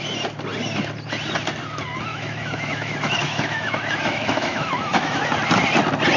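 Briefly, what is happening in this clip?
Electric motors and geared drivetrains of radio-controlled trail trucks whining, the pitch wavering up and down with the throttle.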